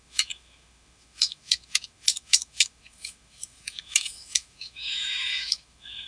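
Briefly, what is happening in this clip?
Computer keyboard keys clicking in quick irregular runs as numbers are typed on the numeric keypad.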